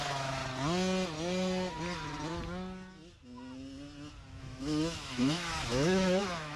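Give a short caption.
Youth dirt bike engines revving hard on a climb, the pitch rising and dropping again and again with throttle and gear changes.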